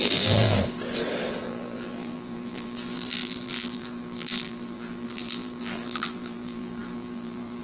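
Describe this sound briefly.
Rummaging for small screws.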